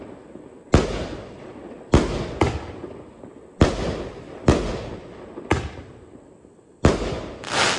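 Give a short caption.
Great Grizzly War Dogs 16-shot 500-gram fireworks cake firing.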